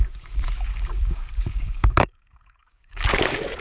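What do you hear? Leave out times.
Water churning and bubbling against a camera as it breaks the surface and goes under, with sharp knocks and splashes.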